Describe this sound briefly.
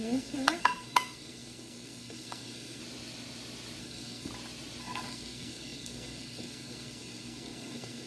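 A spoon clinking and scraping against a glass baking dish as cream of mushroom soup is spread over pork chops.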